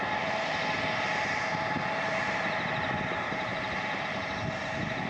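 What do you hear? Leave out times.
Embraer 175 airliner's turbofan engines (GE CF34-8E) running at idle: a steady whine of several held tones over a hiss.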